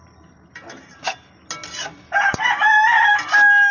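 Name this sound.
rooster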